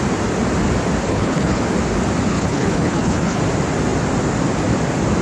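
Steady rush of a river in flood, a wide channel of muddy water in full spate.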